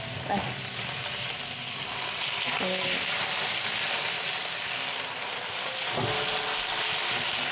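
Water spinach and chilli sizzling hard in a steel wok as they are stir-fried. A wooden utensil knocks against the pan a few times. The sizzle swells about two and a half seconds in.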